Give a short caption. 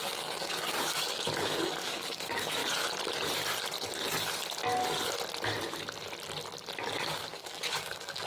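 A spatula stirring a thick mutton and apricot curry in a metal pot, with clicks and scrapes against the pot and the gravy sizzling.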